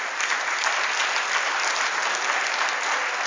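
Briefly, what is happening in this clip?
A large audience applauding.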